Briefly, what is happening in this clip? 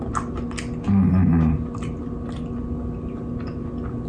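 Close-miked chewing of sushi, with wet mouth clicks and smacks scattered throughout.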